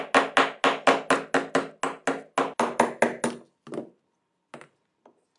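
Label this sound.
hammer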